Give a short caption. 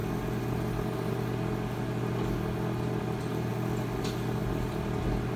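A steady low hum with no change in level.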